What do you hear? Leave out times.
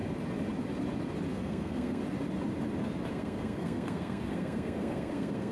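Freight cars of a CSX freight train rolling past at steady speed: a continuous rumble of steel wheels on the rails, even throughout.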